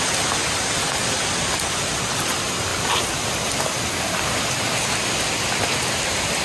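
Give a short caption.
Mountain stream flowing steadily, a continuous rush of water, with a few faint clicks scattered through.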